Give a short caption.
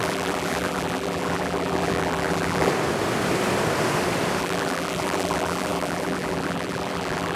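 Small Lake Superior waves breaking against rocks and washing over a flat rock shoreline.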